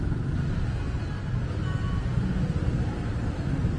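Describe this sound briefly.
Street traffic: a steady low rumble of passing road vehicles.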